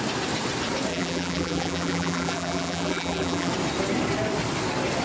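Model trains running on the layout: a steady whir of small motors and rattle of wheels on track.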